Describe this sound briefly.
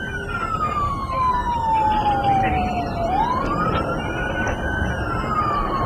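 Police car siren on its wail setting: the pitch climbs quickly.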